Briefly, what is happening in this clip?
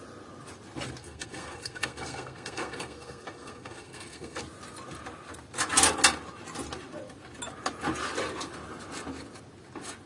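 Scattered clicks, taps and rustling of hands working inside a steel computer case, handling plastic cables and a zip tie, with a few sharper clicks clustered now and then.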